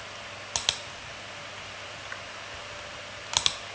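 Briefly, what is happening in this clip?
Computer mouse clicking.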